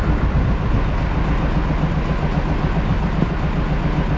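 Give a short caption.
Small fishing boat's engine running steadily at low speed, a constant low rumble.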